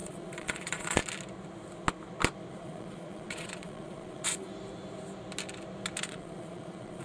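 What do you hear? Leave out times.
Lego-compatible Panlos plastic bricks clicking as small pieces are handled and pressed together: a handful of short, sharp clicks.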